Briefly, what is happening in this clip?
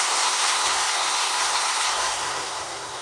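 Bosch GSB corded impact drill running free with no load, its motor whine rising as the trigger is squeezed to high speed, holding steady.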